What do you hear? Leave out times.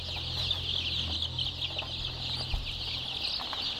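A large flock of young Aseel chicks peeping continuously, with many high chirps overlapping into one dense chatter.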